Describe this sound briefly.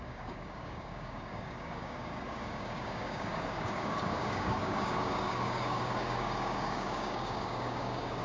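East Midlands Railway Class 170 Turbostar diesel multiple unit running through the station, its underfloor diesel engines and wheels growing louder as it approaches.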